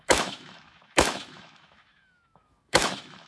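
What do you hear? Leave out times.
Five single rifle shots at long-range targets, each with a ringing echo tail.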